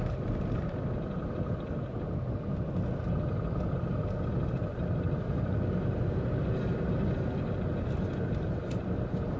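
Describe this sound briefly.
Steady cab noise of a MAN concrete mixer truck driving along: engine drone and road noise, even throughout.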